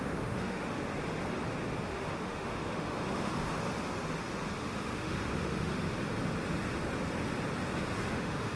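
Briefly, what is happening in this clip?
Ocean surf on a reef heard from a distance.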